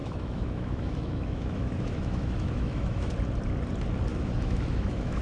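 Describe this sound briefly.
A paraw, a Filipino outrigger sailboat, under sail: a steady rush of wind and water along the hull, with wind buffeting the microphone.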